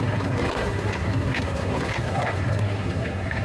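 Truck cab while driving a rough dirt track: the engine drones steadily, and several short knocks and rattles come as the truck bounces.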